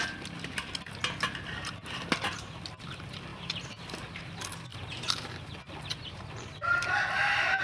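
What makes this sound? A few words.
rooster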